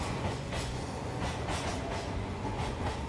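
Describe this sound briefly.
Twilight Express 24-series sleeper coaches rolling past along the platform: a steady low rumble of wheels with frequent clicks from the rail joints.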